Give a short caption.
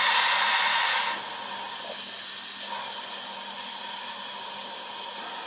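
Air hissing steadily out of the bleed valve on a cast iron radiator as the drained hot-water heating system refills, purging the air before water reaches the vent.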